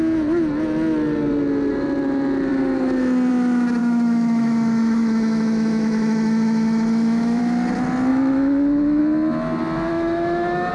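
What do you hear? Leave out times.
2008 Suzuki GSX-R1000 inline-four engine heard from on board the bike at track speed.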